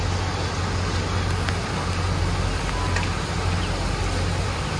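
Boat engine idling: a steady low drone.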